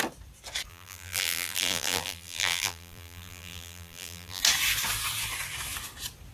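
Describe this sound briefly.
Paper crafting sounds: small scissors cutting a card sheet and paper tearing, with rustling, scraping and light taps as paper pieces are handled and laid on a notebook page.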